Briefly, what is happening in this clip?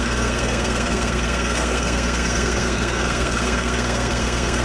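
Home movie film projector running: a steady mechanical whir over a constant low electrical hum.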